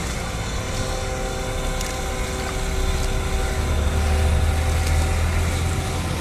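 Electric 12 V 775 motor of an RC model boat running steadily with a steady whine. A low rumble swells and grows louder between about two and a half and five and a half seconds in.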